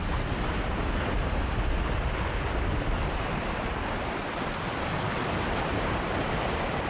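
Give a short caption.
Sea water rushing and foaming along the hull of a Hallberg-Rassy 54 yacht under sail, with wind buffeting the microphone.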